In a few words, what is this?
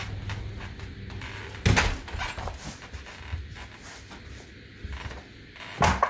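thumps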